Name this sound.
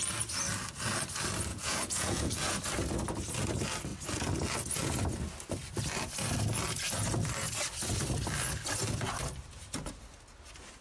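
handsaw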